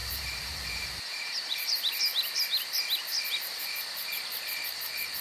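Crickets chirping in a steady, evenly repeating rhythm, with a run of short rising chirps from about one and a half to three and a half seconds in. A low hum underneath cuts out about a second in.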